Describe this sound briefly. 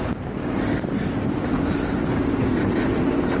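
Wind buffeting the microphone outdoors: a steady, fluttering low rumble.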